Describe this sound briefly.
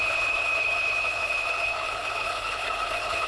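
Raccea 60 mm flat-burr electric coffee grinder (BZ500B) grinding coffee beans, its motor giving a steady high whine over the burrs' grinding.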